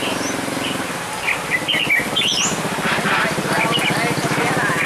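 Red-whiskered bulbuls giving short chirping calls in small clusters. Under them a small engine runs steadily and grows louder toward the end.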